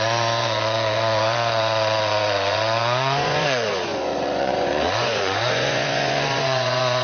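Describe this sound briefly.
Chainsaw cutting through a fallen tree trunk.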